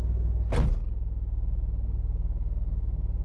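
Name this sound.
car door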